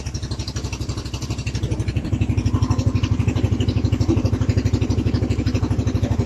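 Engine of a motorized outrigger fishing boat running underway with a fast, even chug, growing louder about two seconds in.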